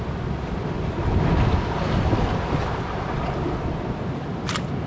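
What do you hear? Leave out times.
Sea surf washing against a rocky shore, with wind buffeting the microphone.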